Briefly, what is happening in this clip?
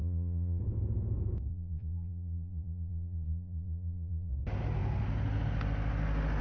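Low, steady road rumble inside a moving pickup truck's cab.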